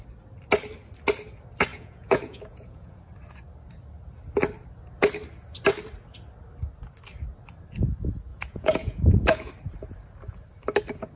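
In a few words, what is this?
hatchet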